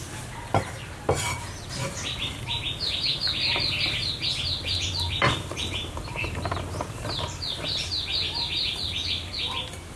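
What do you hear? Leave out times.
Cleaver chopping garlic and galangal on a wooden chopping block.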